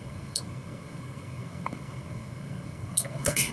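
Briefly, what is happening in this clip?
Computer mouse clicking: scattered single and double clicks.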